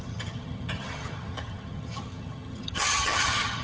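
Workshop sounds: a steady low hum with faint clicks, then two sharp knocks about a third of a second apart about three seconds in.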